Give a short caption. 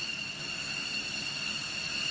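Aircraft turbine engines running at idle: a steady, high-pitched whine made of several tones over a low rumble, unchanging throughout.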